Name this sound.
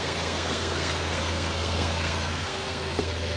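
engine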